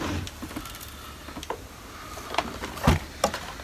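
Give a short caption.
A screwdriver working at a seized screw in the base of an upright vacuum cleaner: irregular clicks and knocks of tool and casing.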